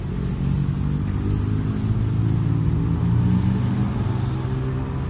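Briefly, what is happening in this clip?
A motor vehicle engine running nearby in road traffic.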